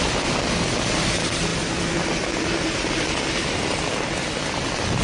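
Steady hiss of rain and car tyres on a wet road, with a faint low engine hum in the middle.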